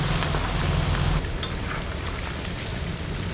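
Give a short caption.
Fish heads deep-frying in a wok of hot mustard oil: a steady hissing sizzle like rain.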